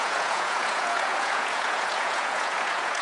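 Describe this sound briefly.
Large seated audience applauding, starting suddenly and holding steady.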